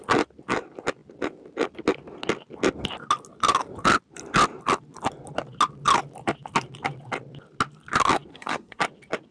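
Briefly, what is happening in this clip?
Close-miked chewing of dry chalk.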